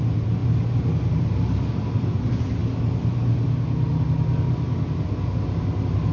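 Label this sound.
bus engine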